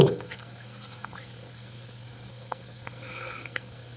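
A brief mouth or breath noise right at the start, then a few faint scattered clicks over a low steady hum of the voice-over microphone.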